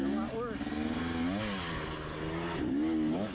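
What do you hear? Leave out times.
Dirt bike engine on an off-road trail, heard close from the rider's helmet, its revs rising and falling constantly with quick throttle changes.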